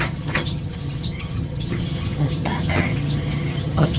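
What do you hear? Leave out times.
Kitchen clatter: scattered light knocks and clinks of utensils against a table, a few sharper than the rest.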